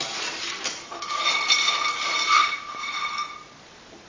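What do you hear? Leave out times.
Dried turban squash seeds dropped into a small nonstick frying pan and spread by hand, clicking and clattering against the pan.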